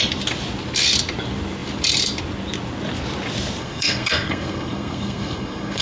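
Ratchet wrench clicking in short runs, three times, as the front brake caliper bolts are run in, with two sharp clicks about three and a half seconds in.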